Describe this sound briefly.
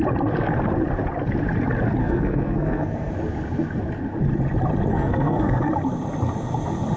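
Underwater sound of scuba diving: a steady low rumble with the gurgle of divers' exhaled regulator bubbles, rising and falling in level.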